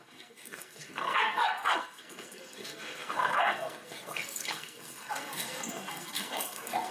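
French bulldogs barking while they wrestle and chase in play: a quick run of three barks about a second in, another about halfway through, then softer, shorter barks.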